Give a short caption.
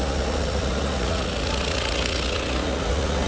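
Triumph Street Scrambler's 900 cc parallel-twin engine, heard through an aftermarket Zard exhaust, pulling hard on the move. The revs climb and fall again and again as the bike accelerates between corners, with wind rush underneath.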